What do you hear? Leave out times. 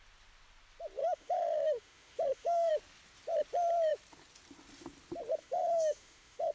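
Dove cooing in repeated short runs of two to four low, arching coos.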